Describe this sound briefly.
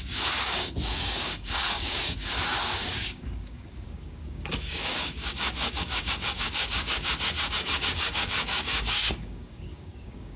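A soft fleece cloth rubbing hard on a desktop in quick back-and-forth strokes, scrubbing at a mark stuck on the surface.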